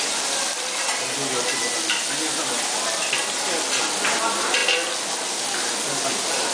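Slices of pork belly sizzling on a hot ridged metal grill plate: a steady hiss, with a few short clicks as the pieces are turned.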